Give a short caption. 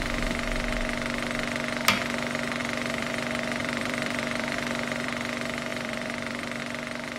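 A steady, faint hum of several held tones, slowly fading out.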